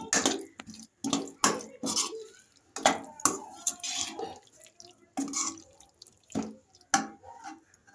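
Slotted metal spoon stirring moist cooked vegetables in a metal kadhai: an irregular run of scrapes and taps against the pan, a few a second, with a short lull about halfway through.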